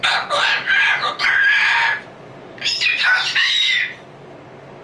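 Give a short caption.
Moluccan cockatoo calling loudly.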